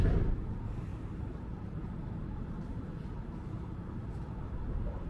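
Interior of a Montreal metro Azur rubber-tyred train: a brief loud thump in the first half-second, then the car's steady low rumble as the train runs.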